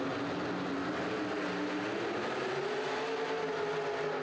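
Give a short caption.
Pro stock mini pulling truck engine running at high RPM under load as it pulls the sled.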